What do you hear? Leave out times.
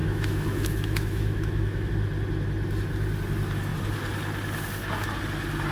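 Ford Transit van's diesel engine idling steadily after a cold start in hard frost.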